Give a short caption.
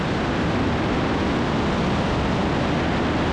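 Single-engine Cessna's piston engine and propeller running steadily in cruise, mixed with rushing wind on an outside-mounted camera.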